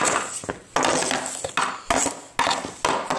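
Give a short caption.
Hockey pucks being shot off a concrete floor with a TPS R8 stick.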